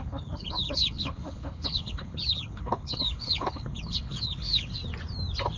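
Chicks peeping over and over in short, high, falling chirps, several a second, while an Ogol (black-boned) mother hen clucks softly a few times.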